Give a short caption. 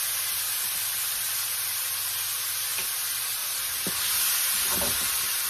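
Steak, onion, green pepper and garlic sizzling as they sauté in a pan, a steady frying hiss, while a wooden spatula stirs and scrapes through them, knocking lightly against the pan several times.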